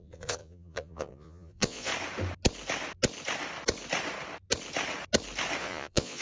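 A Marlin XT-22 bolt-action .22 rifle firing a string of shots in quick succession, about one every half second to second. The shots are a group fired to check where the rifle is hitting while it is being sighted in.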